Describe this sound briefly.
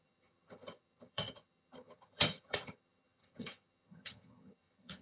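Metal clutch parts of a Derbi GPR Euro 3 engine clinking against each other as plates are fitted one by one into the clutch basket. About nine sharp clicks.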